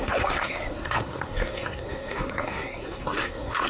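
Water splashing and pebbles knocking in a shallow, stony stream, in short irregular splashes and clicks, loudest about a third of a second in and again just before the end.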